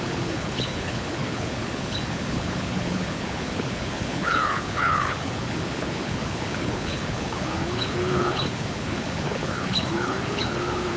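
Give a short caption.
Outdoor ambience with birds calling.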